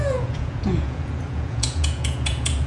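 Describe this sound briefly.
A baby macaque gives two short, squeaky calls that fall in pitch.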